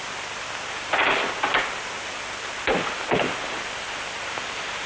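A door being opened and shut: four short knocks and clacks in two pairs, over a steady soundtrack hiss.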